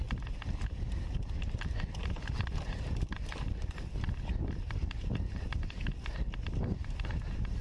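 Cyclocross bike jolting over a rutted, muddy grass track: a steady low rumble with a rapid, irregular clatter of knocks and rattles as the bike bounces over the ruts.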